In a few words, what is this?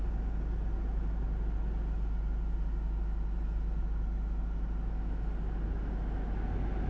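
car engine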